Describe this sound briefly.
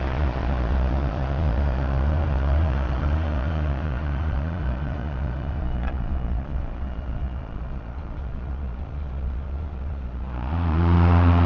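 Diesel engine of a Peterbilt 379 car-carrier tractor-trailer running as the rig drives by on the road, mixed with passing car traffic.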